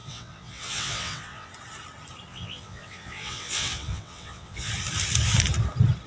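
Leafy ground-cover vines rustling and swishing as a person wades through them on foot, in several bursts of about a second each.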